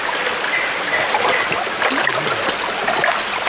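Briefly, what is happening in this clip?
Rainforest stream running steadily.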